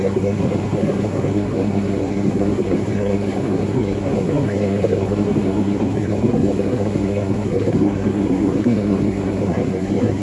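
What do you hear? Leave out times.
Steady low hum and rushing of aquarium equipment in a discus fish room: air pumps driving sponge filters, running continuously without change.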